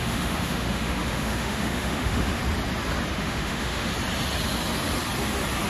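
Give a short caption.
Street traffic with city buses and cars passing: a steady engine rumble and tyre hiss on a wet, slushy road.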